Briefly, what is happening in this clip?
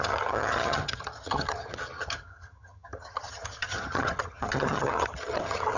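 Hard plastic parts of a Mercedes-Benz S-Class LED headlight scraping, clicking and knocking as the projector unit is worked free of its clips and pulled out of the housing. The noises come irregularly.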